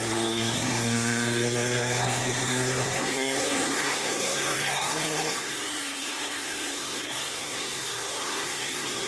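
Tuned 94 cc reed-valve two-stroke engine of a Hercules Ultra II, fitted with a test exhaust and running in sixth gear on a dyno. The revs climb steadily under load for about six seconds. The throttle then closes suddenly and the engine runs on more quietly as the revs slowly fall away.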